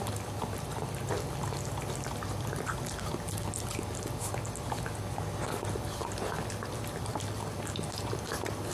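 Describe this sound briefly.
Cairn Terrier mother licking and chewing at her newborn puppy's birth sac.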